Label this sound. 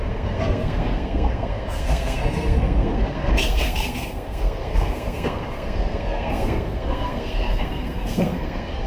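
freight train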